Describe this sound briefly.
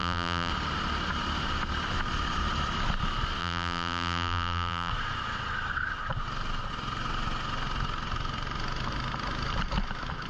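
A 14 hp rental kart engine running hard during a race, its pitch falling and rising again as the kart slows and accelerates, with a steady high whine over the engine note throughout.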